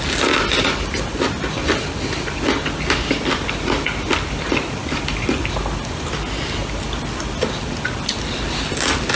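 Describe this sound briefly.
Close-up mouth sounds of a person eating mango: wet smacks and chewing as the flesh is bitten and sucked off.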